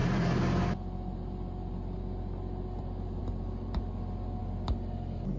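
Riding lawn mower's small engine running, cut off abruptly about a second in. After that a faint steady hum, with a few sharp thuds of a soccer ball being kicked, the loudest near the end.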